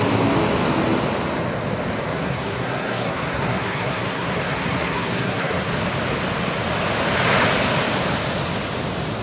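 Ocean surf: a steady wash of breaking waves, with one louder surge of breaking water about seven and a half seconds in.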